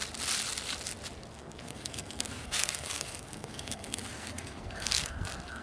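Footsteps crunching and crackling through dry leaf litter and dead grass, at an uneven pace.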